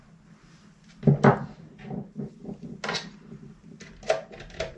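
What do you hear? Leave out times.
Clicks and knocks of an opened plastic projector housing and small tools being handled on a wooden table.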